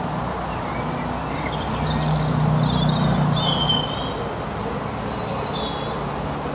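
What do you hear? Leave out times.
Small birds singing and calling.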